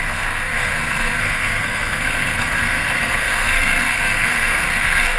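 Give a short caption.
Motorcycle running steadily at road speed.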